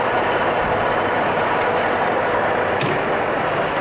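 Metal lathe running steadily, with a wad of steel wool rubbed against the freshly cut 3/4-inch pipe thread on the spinning stainless-steel tube, a steady hissing rub. A single sharp click about three seconds in.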